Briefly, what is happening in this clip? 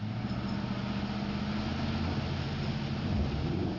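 1999 Dodge Ram pickup's engine running under heavy throttle as the truck churns through a flooded mudhole, with the wash of water and mud thrown by the tyres.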